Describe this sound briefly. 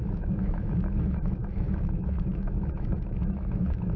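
Steady low rumble of wind and road vibration on a handlebar-mounted bike camera's microphone as a bicycle climbs a steep hill slowly.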